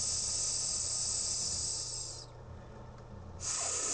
Sound effects > Animals
ANMLRept-Blue Snowball Microphone Snake Hiss, Simulated, Vocal Nicholas Judy TDC
A snake hissing simulated using a human voice. Also for realistic snake sounds.
human, Blue-brand, voice, simulated, hiss, Blue-Snowball, snake